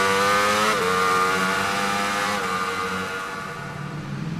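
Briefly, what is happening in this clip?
Ducati Panigale V4 superbike's V4 engine pulling hard.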